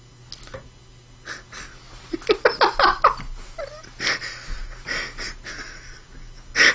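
A man laughing hard in breathy bursts, loudest about two and a half seconds in and again near the end.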